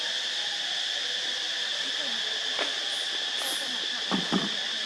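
Steady, high-pitched chorus of insects buzzing, with a couple of brief soft knocks or rustles a little past the middle.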